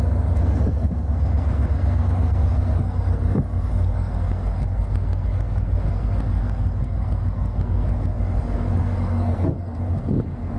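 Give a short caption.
VIA Rail passenger train's diesel locomotive working as it pulls out and draws closer, a steady low rumble with a faint engine drone.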